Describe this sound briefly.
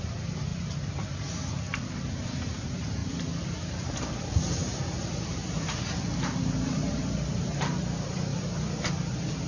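A motor vehicle engine running steadily as a low rumble, with a few sharp clicks.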